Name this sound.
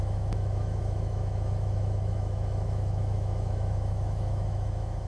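washing machine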